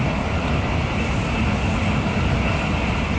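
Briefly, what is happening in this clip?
Inside a carriage of an NS ICMm electric multiple unit under way: a steady low rumble of wheels on rail with a hiss over it, and a higher band of noise that swells and fades.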